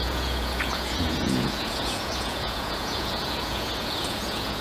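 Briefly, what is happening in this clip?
Countryside outdoor ambience: a steady insect hiss.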